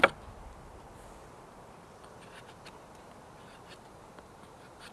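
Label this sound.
knife on wood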